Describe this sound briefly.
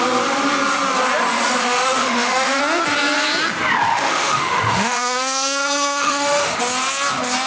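Cars doing donuts and drifts, engines revving up and down over and over while the tires squeal and skid.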